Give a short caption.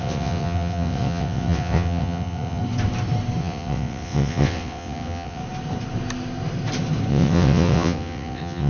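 Haruka limited express electric train running, heard from inside the carriage: a steady low rumble of wheels on rail with a few brief clacks, and a steady whine that rises slightly in pitch before fading.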